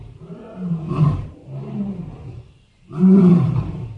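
Elephant giving a string of short, low, rough calls, each under a second long: one about a second in, another around two seconds, and a louder one about three seconds in.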